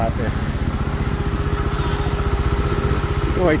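Trials motorcycle engine idling steadily, its firing pulses running evenly with no revving.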